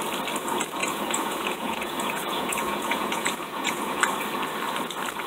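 Blue tortoiseshell cat eating raw chicken thigh and sardines from a bowl: wet smacking and chewing, many small sticky clicks, over a steady low hiss.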